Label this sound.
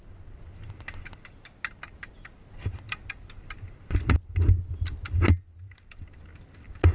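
airsoft gun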